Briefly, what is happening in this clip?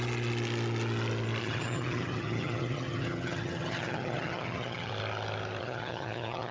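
Curtiss TP-40N Warhawk's Allison V-12 piston engine and propeller droning as the fighter flies low past.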